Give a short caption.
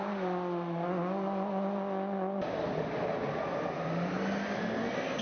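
Rally cars' engines running hard at high revs, one after another.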